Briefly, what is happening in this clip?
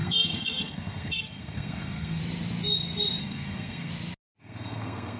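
Street traffic: motorbike and scooter engines passing.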